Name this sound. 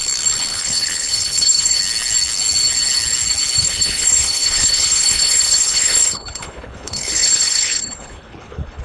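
goose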